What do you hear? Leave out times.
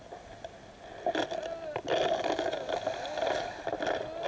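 Muffled underwater sound picked up through a camera housing: a steady hum with irregular sharp clicks and knocks scattered through it.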